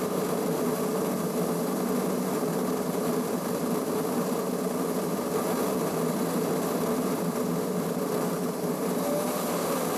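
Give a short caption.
Steady wind and road noise from a camera mounted on a car's front grill at highway speed, sped up sixfold, so it comes across as a high, even whirr like a power tool.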